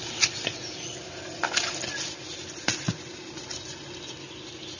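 1990 Upper Deck baseball cards being shuffled through by hand: irregular papery slides and light card-edge clicks, over a faint steady hum.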